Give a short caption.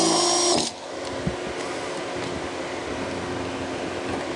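Cordless drill running in two bursts.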